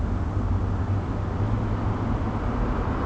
Soundscapes > Urban
Late night ambience in Parkheid, Glasgow.